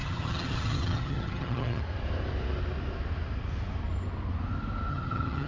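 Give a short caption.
Road traffic noise: a steady low rumble of passing vehicles.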